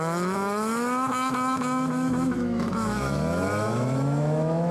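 Honda Civic four-cylinder engine accelerating hard away, revs climbing steadily, dropping at a gear change about three seconds in, then climbing again.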